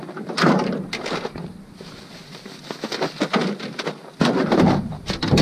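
A hooked bass splashing and thrashing at the surface as it is reeled to the boat, in several loud, irregular bursts of splashing.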